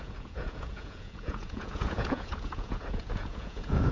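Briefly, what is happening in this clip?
Enduro mountain bike descending a rough dirt forest singletrack: a continuous rattle of tyres, chain and frame over roots and bumps, with frequent knocks and a few heavy thumps. The rider is breathing hard from the effort of a timed race stage.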